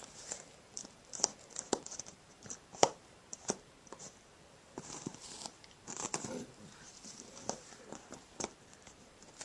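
Cardboard jigsaw puzzle pieces being handled, pressed together and slid over a foam play mat: scattered light taps, clicks and rustles, with a few sharper taps and a longer rustle about two-thirds of the way through.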